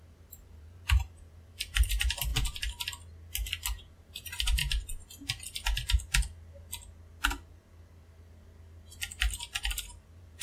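Typing on a computer keyboard in quick bursts of keystrokes with short pauses, starting about a second in, over a faint steady low hum.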